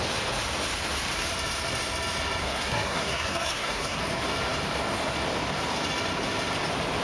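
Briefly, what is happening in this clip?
Freight train crossing a steel girder bridge overhead, loud and continuous.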